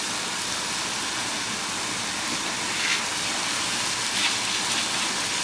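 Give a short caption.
Onion slices and mushrooms sizzling steadily on a Blackstone E-Series electric griddle at 365°F. Several short clicks and taps of a spatula and tongs on the griddle plate come as the onions are flipped, the loudest late on.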